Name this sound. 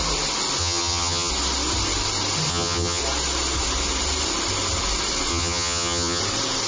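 hair dryer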